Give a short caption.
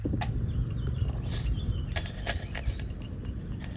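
Small birds chirping now and then over a steady outdoor background rumble.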